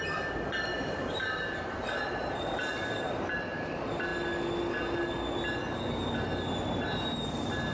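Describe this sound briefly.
Tri-Rail diesel push-pull commuter train braking into a station, its steel wheels and brakes squealing in several high steady tones. A low steady drone from the diesel locomotive grows as it passes and comes to a stop.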